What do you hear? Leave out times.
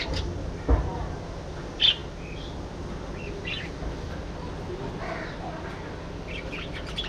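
Budgerigars chirping.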